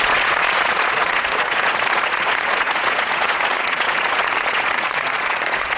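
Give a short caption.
Audience applauding.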